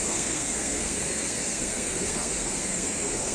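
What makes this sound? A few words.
fountain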